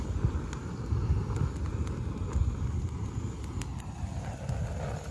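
Wind rumbling on the microphone, with a few faint, sharp crackles as a pile of dry fallen leaves catches fire from a gas lighter.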